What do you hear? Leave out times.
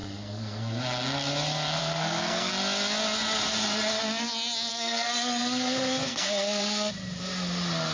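Peugeot 208 R2b rally car's 1.6-litre four-cylinder engine revving hard, its note climbing and dropping through gear changes and lifts for the corners, in several passes joined by abrupt cuts. Tyres squeal in the bends.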